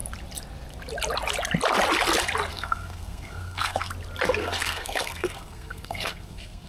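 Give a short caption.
Water splashing and sloshing in irregular bouts as a hooked carp thrashes at the surface while being played in.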